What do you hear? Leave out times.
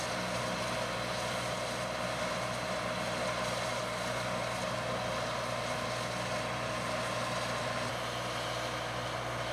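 Case IH 2388 Axial-Flow combine harvester at work cutting and threshing canola: a steady, loud diesel drone mixed with the machine's running noise, holding one even pitch throughout.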